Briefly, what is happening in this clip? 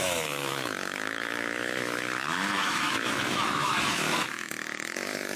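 Motocross dirt bikes running on a track, engines revving up and down as the riders accelerate, shift and jump, with the pitch rising and falling again and again. The sound changes abruptly a few times.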